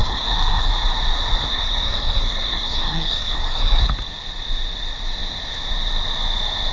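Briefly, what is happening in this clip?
Insects trilling in a steady high-pitched chorus.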